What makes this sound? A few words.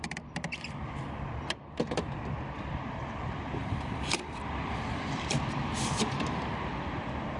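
traffic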